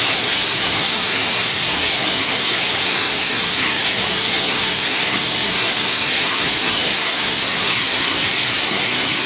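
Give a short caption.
Y81-series hydraulic metal baler running, its motor and hydraulic pump making a steady, loud hiss with a faint hum underneath.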